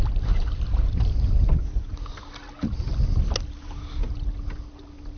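Wind rumbling on the microphone out on open water. It eases after about two seconds, leaving a faint steady hum and a few light clicks.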